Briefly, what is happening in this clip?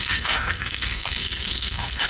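Hands squeezing and kneading floam, the foam beads crackling and popping in dense bursts of small clicks.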